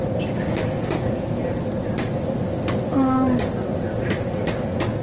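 Fingers tapping on a rubber kickball: a string of light, irregularly spaced clicks, with a short pitched squeak about three seconds in.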